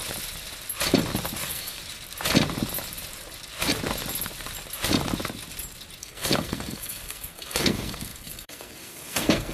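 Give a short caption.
Bundles of harvested rice struck against a hard surface to thresh them by hand.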